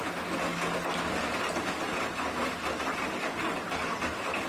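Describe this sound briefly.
Bosch Serie 8 front-loading washing machine in its rinse, the drum tumbling laundry through the water: continual sloshing and splashing with many small knocks over a faint steady low hum.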